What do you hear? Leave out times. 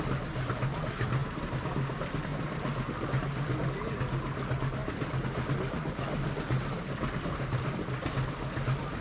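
Small boat under way on the water: a steady low hum with constant water and rushing noise.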